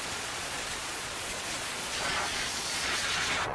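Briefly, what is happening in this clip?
Compressed-air blow gun, fed from a truck's air receiver, blasting dust out of a clogged tractor radiator core.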